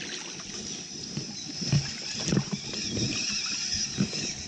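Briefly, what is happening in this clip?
Shallow river water sloshing and splashing close by, over the steady rush of the current.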